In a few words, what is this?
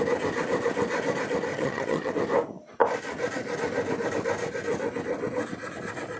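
crayon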